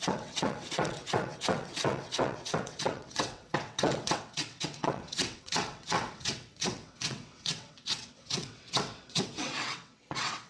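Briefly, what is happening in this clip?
Chef's knife chopping green onions on a plastic cutting board.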